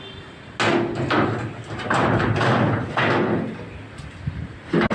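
Knocks and clattering of the steel pipes, props and wooden boards of concrete shuttering (formwork) being handled by workers, in a run of separate bangs, with a sharp impact about four and a half seconds in.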